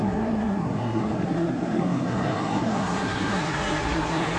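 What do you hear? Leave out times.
SK Modified race car's small-block V8 engine heard from inside the cockpit, running hard around the oval.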